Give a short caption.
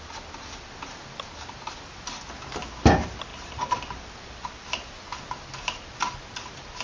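Flathead screwdriver turning out the long grip screw of an AMD-65 rifle: a run of irregular small clicks and taps.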